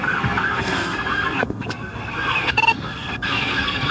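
Police car sirens on fast yelp, rising sweeps repeating about three times a second, with more than one siren overlapping. A short steady tone sounds briefly a little before the end.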